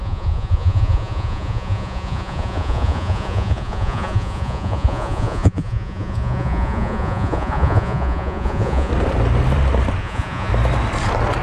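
Jeep TJ's engine running hard under load and revving up and down while pulling a stuck Ford F-350 out of snow on a recovery strap. A single sharp knock about five seconds in.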